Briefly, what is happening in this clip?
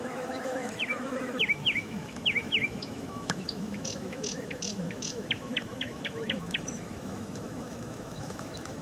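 Small birds chirping in the reeds.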